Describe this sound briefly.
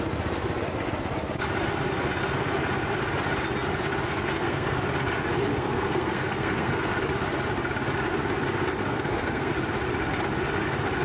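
Motor-driven sugarcane juice press running steadily, its rollers crushing cane as the juice pours out.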